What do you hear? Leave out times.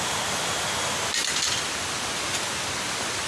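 Steady, even outdoor hiss of forest background.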